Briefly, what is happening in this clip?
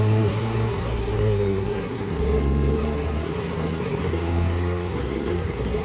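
Built turbocharged Subaru Forester XT flat-four with an FP Green turbo revving on a chassis dyno. The engine note climbs in pitch, drops back and climbs again several times as it runs up through the gears.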